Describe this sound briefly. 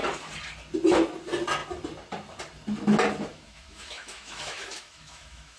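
Pots and utensils being handled.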